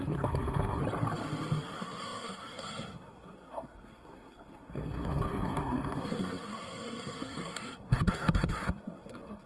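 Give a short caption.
Scuba regulator breathing heard through an underwater camera housing.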